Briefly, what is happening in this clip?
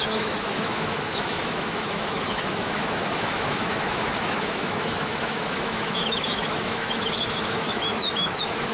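Steady rush of a waterfall.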